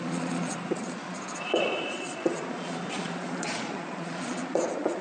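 Marker pen writing on a whiteboard: quiet scratching strokes with a few light taps of the tip and one brief faint squeak about one and a half seconds in.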